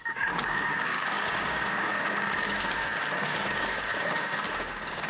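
Thermomix motor driving the Cutter accessory's spinning blade disc, thick-slicing red cabbage pushed down the feed chute. A steady high whine starts abruptly about half a second in and eases off near the end.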